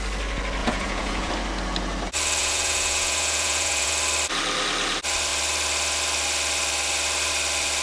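A Nissan Frontier's four-cylinder engine idling steadily just after a radiator replacement, its water pump circulating the fresh coolant to burp trapped air out of the cooling system. The sound changes abruptly a couple of times partway through.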